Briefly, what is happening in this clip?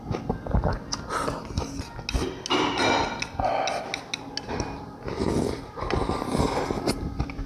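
Noodle-soup broth being drunk from a small bowl held at the mouth, picked up close: a series of short slurps and sips with swallowing and mouth noises between.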